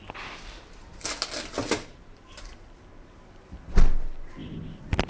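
Kitchen handling noises: a stretch of rustling and scraping, then a loud thump about three and a half seconds in and a sharp knock about a second later, as of a cupboard or fridge door or containers being set down.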